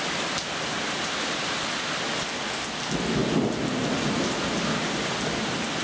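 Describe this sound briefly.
Heavy thunderstorm downpour, a steady hiss of rain.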